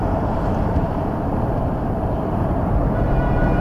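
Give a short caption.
Driving noise picked up by a dashcam inside a moving vehicle: a steady rumble of engine and tyres on the road.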